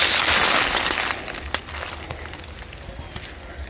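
Footsteps and rustling through leaf litter and undergrowth, loudest in the first second or so, then dying away to faint outdoor quiet with a few small ticks.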